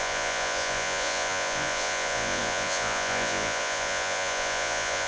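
Genmitsu Z5-1 fiber laser running close to the microphone, its cooling fan giving a steady, loud rushing noise with a few faint steady tones.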